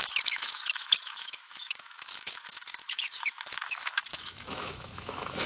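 Fast-forwarded sound of hands reassembling a string trimmer: a dense run of high-pitched clicks and squeaks. About three and a half seconds in it cuts to a steady low outdoor background.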